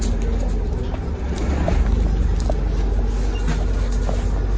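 MAZ-203 city bus heard from inside the passenger cabin: a steady low engine and drivetrain rumble, with a few light rattles.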